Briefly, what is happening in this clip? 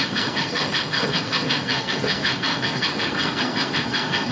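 Steam locomotive exhaust chuffs from a DCC sound decoder, an ESU LokSound running an LBSC Terrier sound, in an O gauge model locomotive, over the rolling rumble of the model wagons' wheels on the track. The chuffs come rapid and even.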